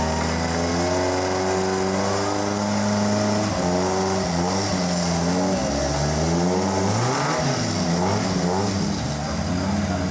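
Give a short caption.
Engine of a caged off-road 4x4 labouring as it crawls out of a mud pit.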